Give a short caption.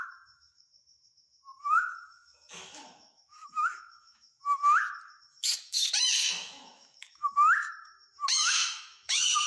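Male Indian ringneck parakeet calling.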